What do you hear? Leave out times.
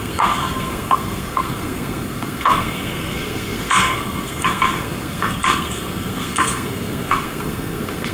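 Sound module of a standing BRAWA H0-scale model of the E42 electric locomotive, making about a dozen short clicks and brief hisses at uneven intervals.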